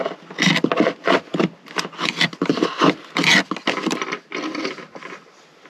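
Hand tools handled and scraping on a wooden floor: scissors picked up and set down, and a screwdriver probing for a dropped part, giving an irregular run of clicks, knocks and scrapes.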